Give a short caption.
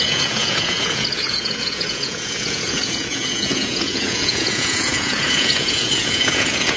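Motorised toy train running along its track, its wheels and gears rattling steadily, with a high squeal that rises and fades several times.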